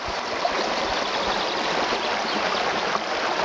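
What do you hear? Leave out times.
Shallow rocky stream flowing fast over stones: a steady rushing and babbling of water.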